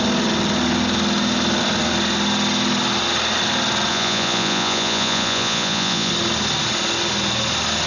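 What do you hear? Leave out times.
Drill driver boring a 32 mm spade bit through a timber door, the motor running steadily under load as the bit cuts.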